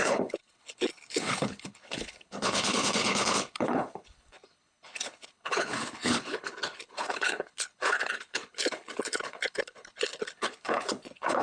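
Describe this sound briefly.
Hand-tool work on metal parts.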